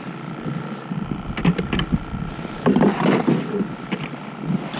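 A few knocks and clatters of ice-fishing gear being handled in a plastic sled, the loudest a little under three seconds in, over a low rumble.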